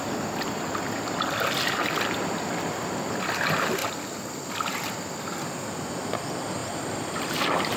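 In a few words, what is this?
water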